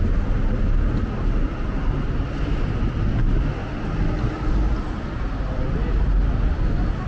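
Street traffic on a multi-lane city road, a steady low rumble of passing cars, with a brief thump about halfway through.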